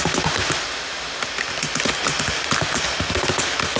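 Typing on a computer keyboard: a quick run of key clicks, a pause of about half a second just before a second in, then more scattered keystrokes that come closer together towards the end.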